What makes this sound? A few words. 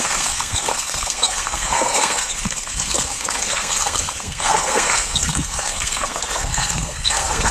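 water splashing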